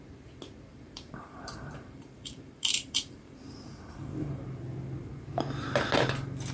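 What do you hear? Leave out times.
Small plastic model-kit parts clicking and tapping faintly as they are handled.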